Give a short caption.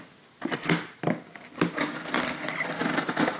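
Cardboard packaging of an amplifier box being handled and torn open: irregular tearing, rustling and scraping, with a few sharp knocks.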